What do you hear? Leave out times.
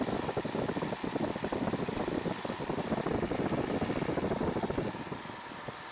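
A 1940 Piper J-3 Cub's 65 hp Continental A65 four-cylinder air-cooled engine and propeller running at takeoff power, heard from inside the open cockpit with wind noise, through the takeoff roll on grass and the climb-out.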